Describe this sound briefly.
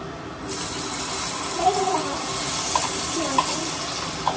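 Water running from a tap into a sink.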